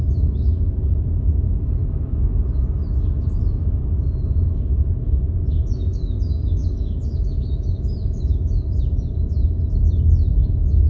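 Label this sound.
car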